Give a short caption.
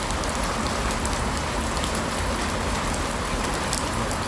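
Steady rain falling, an even hiss with scattered faint ticks of individual drops.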